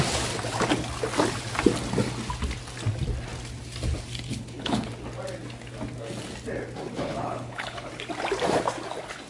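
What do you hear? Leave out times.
Floodwater sloshing and trickling as someone wades across a flooded shop floor, with indistinct voices and a steady low hum underneath.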